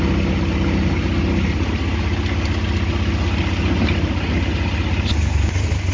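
A 1961 Land Rover's freshly rebuilt four-cylinder petrol engine running steadily on choke, moments after a cold start.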